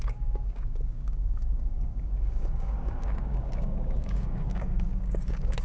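Close-up chewing with wet mouth clicks, and a plastic fork picking at food in a foam takeout container, over a steady low rumble.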